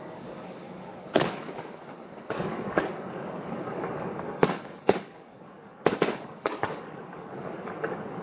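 Aerial fireworks shells bursting: a string of sharp booms at irregular intervals, the first loud one about one and a half seconds in and several in quick succession around six to seven seconds, each with a short echoing tail.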